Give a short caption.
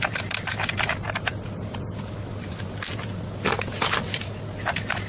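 Small stones being set down and pressed onto a cardboard base, giving faint scattered clicks and clacks of stone on stone and stone on card, some in quick runs, over a low steady hum.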